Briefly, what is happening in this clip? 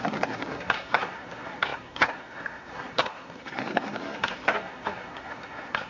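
Skateboard rolling on pavement, the wheels making a steady rumbling hiss, with a string of sharp clacks as the board strikes the ground.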